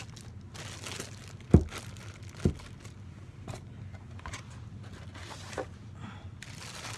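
Snow globe packaging being unpacked: styrofoam and box packing crinkling and rustling in short bursts, with two sharp knocks about a second apart a third of the way in.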